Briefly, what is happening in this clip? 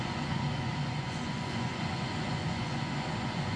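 Steady hum inside a Kelana Jaya Line LRT car standing at an underground platform.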